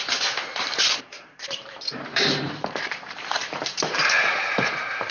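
Footsteps and scattered knocks, with sharper knocks about two and a half seconds in and just before the end.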